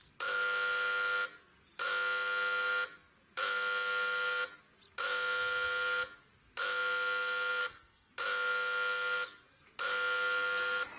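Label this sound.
crossing buzzer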